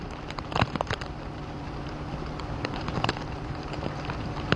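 Heavy wet snow falling: a steady hiss with scattered pattering and crackling ticks, over a faint steady low hum.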